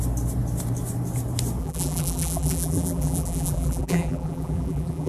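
Seasoning bottle and packet being handled over a pot of raw chicken: faint ticks, taps and rustles over a steady low hum.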